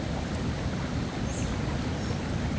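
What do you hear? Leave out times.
Steady rushing of a river over shallow rapids, heaviest in the low range.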